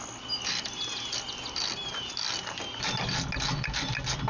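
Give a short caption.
Ratchet wrench clicking as it backs out bolts.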